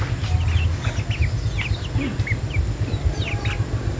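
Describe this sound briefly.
A flock of free-ranging chickens foraging, with a busy stream of short high chirps and peeps throughout over a steady low rumble.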